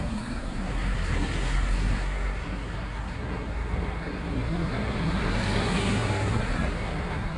Guangming Rd., Luzhou - walking in the Street
Rainy days, walking in the Street, Binaural recordings, Zoom H6+ Soundman OKM II